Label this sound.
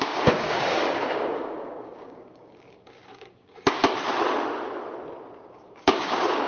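rifle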